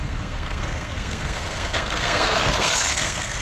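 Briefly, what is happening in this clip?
Small electric RC truck with a brushed motor driving over a dirt field, with steady wind rumble on the microphone.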